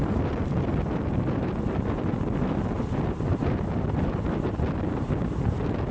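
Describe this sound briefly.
Steady wind noise on the microphone of a camera on a moving road bike riding in a group.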